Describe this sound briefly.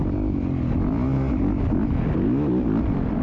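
Motocross bike engine under hard racing throttle.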